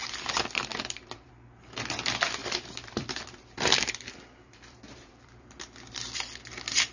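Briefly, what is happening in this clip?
Foil baseball-card pack wrappers crinkling and crackling as they are handled, in bursts with quieter spells between.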